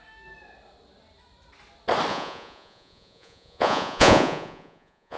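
Four gunshots from a Bushmaster M4 rifle fired one at a time at uneven intervals, each a sharp crack with a short ringing tail. The second and third shots come close together, and the third is the loudest.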